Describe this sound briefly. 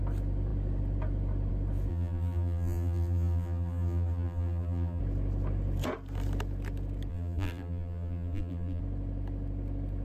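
Tractor engine running steadily while its hydraulic log splitter drives a wedge down through a large round of wood.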